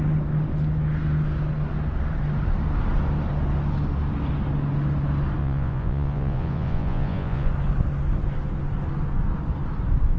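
Steady drone of interstate highway traffic, with a low engine hum from trucks that fades and returns over several seconds.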